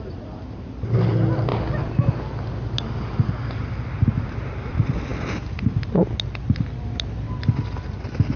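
A handheld lighter clicking several times as it is struck to light a smoke flare's fuse, amid soft irregular knocks and rustling of handling on dirt.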